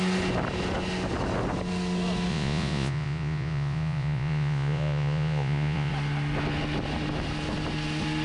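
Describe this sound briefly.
Speedboat's outboard motor running at speed, with water spray rushing past the hull and wind on the microphone.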